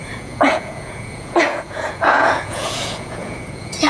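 A frightened woman whimpering and sobbing in short gasping cries, about a second apart, some dropping in pitch.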